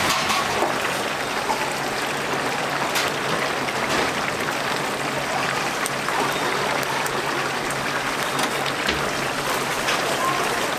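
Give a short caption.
Battered chicken pieces deep-frying in a commercial fryer: the hot oil sizzles and bubbles steadily, with occasional light clicks.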